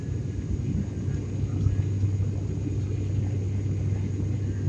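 Steady low drone of an airliner's engines heard inside the cabin during the climb after takeoff, with a constant deep hum.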